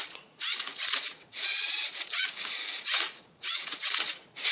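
The MindCuber robot's LEGO Mindstorms NXT motors whirring in a quick series of short spurts, each under a second, with a high whine and plastic rattle as its arm tilts and flips the Rubik's Cube and the cradle turns it.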